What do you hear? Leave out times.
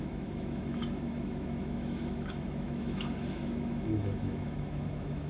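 Hard plastic clicks and clacks as a clear waterproof action-camera housing is unlatched and the camera body is lifted out.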